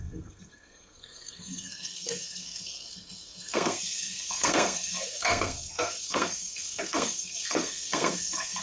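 Spatula stirring scrambled egg into frying onion masala in a pan: a steady sizzle that builds from about a second in, then spatula knocks and scrapes on the pan about twice a second from about four seconds in.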